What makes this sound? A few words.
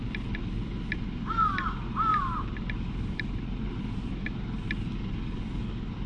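crow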